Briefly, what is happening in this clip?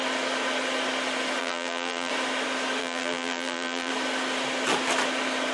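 Steady hum of a small electric motor running, with one constant low tone that never changes.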